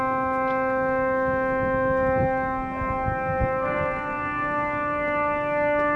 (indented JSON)
{
  "title": "Ghent, Belgium - Sint-Baafs organ tuning Tuesday 30 June 2015",
  "date": "2015-06-30 13:32:00",
  "description": "walking into St. Baafskathedraal while the big organ is being tuned. listening to small snippets of conversation in various languages. then walking out.",
  "latitude": "51.05",
  "longitude": "3.73",
  "altitude": "17",
  "timezone": "Europe/Brussels"
}